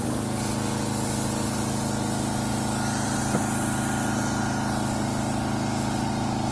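Pressure-washer foam cannon hissing as it sprays soap foam onto a dump truck, over an engine running steadily.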